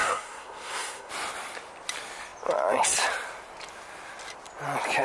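A man's breaths and sighs close to the microphone, three short ones a couple of seconds apart, the middle one partly voiced.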